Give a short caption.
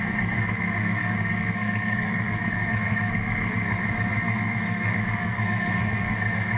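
Case IH 8120 combine running at working speed while unloading wheat through its auger.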